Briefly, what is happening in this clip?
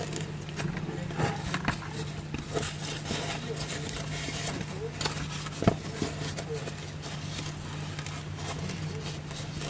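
Car gearshift gaiter and its plastic frame being worked by hand.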